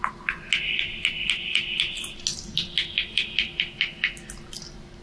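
Haircutting scissors snipping in an even rhythm, about four crisp snips a second, close to the microphone. For a couple of seconds from about half a second in, a high metallic ringing runs under the snips.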